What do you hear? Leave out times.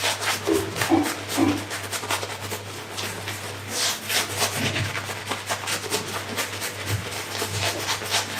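A shaving brush is lathering shaving cream onto a stubbled face: faint, quick, scratchy brushing strokes go on and on, over a low steady hum.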